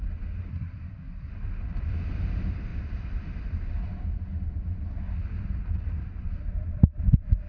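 Airflow rushing over an action camera's microphone in paraglider flight, a steady low rumble. A few sharp knocks come close together near the end and are the loudest sounds.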